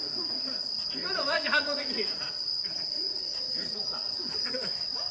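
Steady, unbroken high-pitched drone of night insects, such as crickets, with players' voices calling out about a second in.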